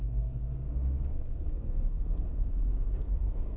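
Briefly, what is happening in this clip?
Car driving.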